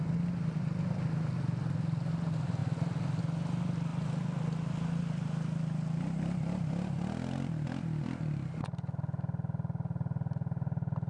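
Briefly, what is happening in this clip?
Suzuki King Quad 300 ATV engines (four-stroke singles) running as a quad drives through a muddy water hole on a trail.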